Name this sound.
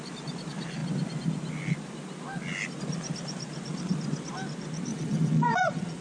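goose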